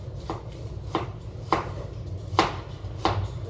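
Kitchen knife chopping a carrot on a cutting board: about six separate, unhurried chops, roughly one every two-thirds of a second.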